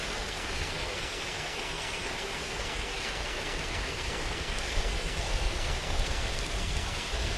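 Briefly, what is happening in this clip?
Small garden waterfall splashing steadily into a koi pond, with a low rumble of wind on the microphone.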